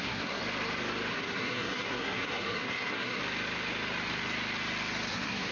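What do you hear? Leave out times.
Small engine running steadily, driving a sugarcane juicer's steel rollers as cane stalks are fed in and crushed.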